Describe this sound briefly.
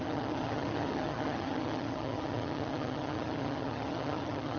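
Briggs & Stratton Quantum engine on a walk-behind push mower running steadily at a constant speed, on a newly fitted carburetor and primer bulb.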